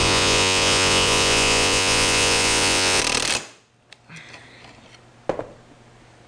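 Cordless impact wrench hammering for about three and a half seconds as it tightens the pinion nut on a Ford 8.8 differential, crushing the crush washer to take up pinion bearing play. A single knock follows a couple of seconds later.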